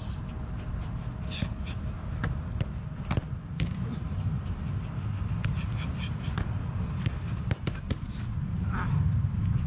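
Footballs being struck and caught by a goalkeeper, a dozen or so sharp thuds at uneven intervals over a steady low rumble.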